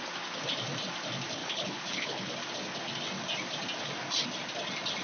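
Egg sizzling in a hot wok over a gas flame, with a steel ladle scraping and knocking against the wok in short, irregular strokes as it is stirred.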